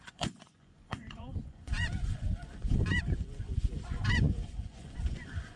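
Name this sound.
snow goose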